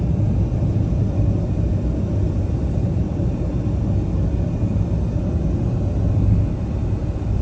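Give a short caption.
Steady low rumble of road and tyre noise inside a car cruising at motorway speed.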